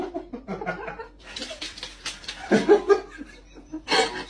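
A person laughing in short, irregular bursts, loudest about three seconds in and near the end.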